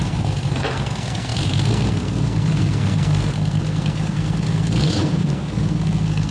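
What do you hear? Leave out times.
MGB GT engine running at its twin exhaust pipes, idling with a few brief throttle blips that raise the pitch.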